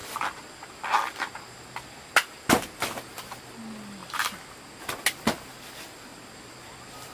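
Irregular sharp knocks and clicks, about half a dozen, the loudest two close together about two and a half seconds in, over a faint steady high-pitched background.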